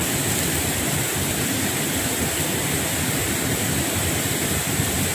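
Steady rush of flowing river water, with a low flutter of wind on the microphone.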